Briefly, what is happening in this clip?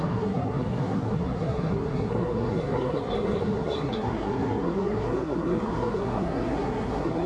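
Street traffic noise, a steady roar of vehicles.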